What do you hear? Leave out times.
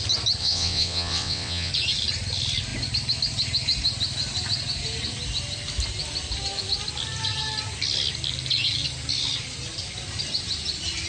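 Outdoor chorus of birds chirping and insects trilling in rapid pulses, over a low steady rumble.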